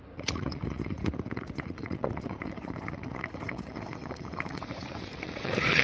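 A lighter is struck with a click, then a glass bong's water bubbles steadily as a hit is drawn through it. The bubbling swells into a louder, hissing rush and stops shortly before the end.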